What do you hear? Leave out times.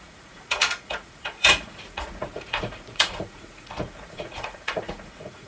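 Small screwdriver turning screws tight in a plastic model ship hull: scattered light clicks and scrapes.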